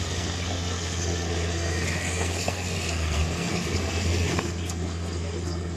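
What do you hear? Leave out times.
Heavy-equipment diesel engine running steadily.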